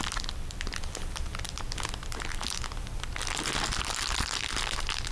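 Plastic packaging crinkling and crackling as bagged items are handled. It gets louder about three and a half seconds in and again near the end.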